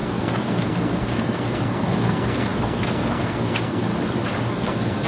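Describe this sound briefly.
Tap water spraying from a shower-style faucet head into a plastic basin of live baby octopus, while hands churn and splash through them. It is a steady rush of water, broken by scattered small splashes and ticks.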